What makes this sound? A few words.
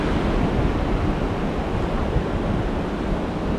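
ocean surf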